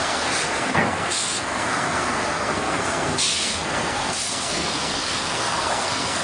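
Wide belt sanding machine running in a plywood factory: a steady mechanical noise with brief surges of hiss now and then.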